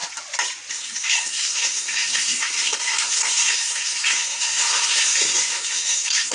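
Forks and spoons clinking and scraping on plates and an enamel pan as people eat, with a continuous soft, wet stirring and scraping sound of food being mixed and picked up. A few sharp clinks come near the start and near the end.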